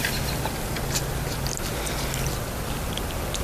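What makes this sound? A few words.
fish handling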